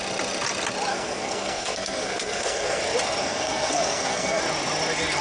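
Steady rushing air-and-fan noise of a Boeing 737-300 cockpit with a faint low hum under it, broken by a scatter of sharp clicks, most of them in the first half.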